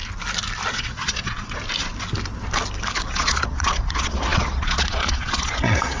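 An animal eating fish scraps, with scattered short crunching and pecking clicks and a brief low sound about five and a half seconds in.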